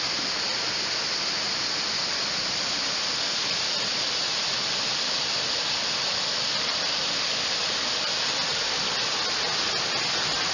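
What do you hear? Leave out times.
Rocky stream rushing and splashing over boulders in small cascades, a steady, even sound of running water.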